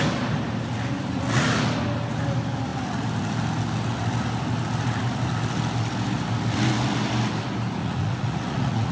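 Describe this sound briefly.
Monster truck engine running with a steady low rumble.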